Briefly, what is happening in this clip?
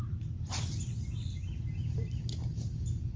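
Small birds chirping and trilling in short repeated phrases over a steady low background rumble.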